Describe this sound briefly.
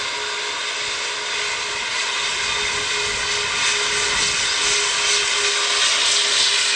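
Airbus A380's four turbofan engines at taxi thrust: a steady hissing whine with several held tones, growing gradually louder as the aircraft rolls past.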